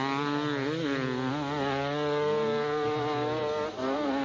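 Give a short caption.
Dirt bike engine revving hard under load on a steep climb, its pitch rising and falling again and again as the throttle is worked.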